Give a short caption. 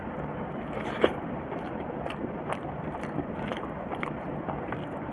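Fingers mixing rice and egg curry on a steel plate.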